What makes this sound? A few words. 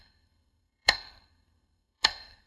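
click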